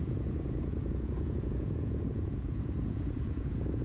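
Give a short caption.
Ducati Monster motorcycle riding at a steady pace, its L-twin engine giving a continuous low rumble with no marked revving.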